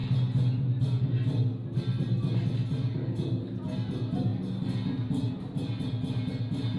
Lugang Mazu Temple, 鹿港鎮 - Walking in the temple
Walking in the temple, Pilgrimage group, firecracker
Lukang Township, Changhua County, Taiwan, 15 February 2017